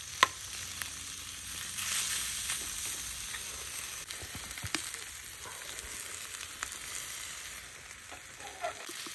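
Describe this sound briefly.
Chicken breast sizzling and frying in a hot metal pan on a portable gas camp stove, a steady hiss with scattered clicks and taps.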